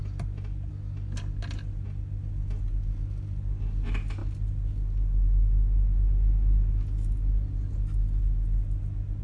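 Steady low electrical mains hum that swells in the middle, with a few faint clicks and small taps of a soldering iron and fingers handling a phone logic board.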